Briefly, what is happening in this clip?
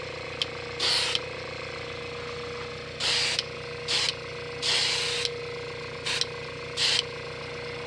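Airbrush spraying a light overspray of thinned metallic gold paint in about a dozen short hissing bursts as the trigger is worked, over the steady hum of its air compressor.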